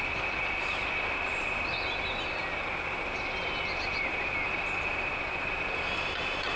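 Pair of English Electric Class 20 diesel locomotives running slowly: a steady high-pitched whistle over an even noise. There are a few faint bird chirps, and several sharp clicks near the end.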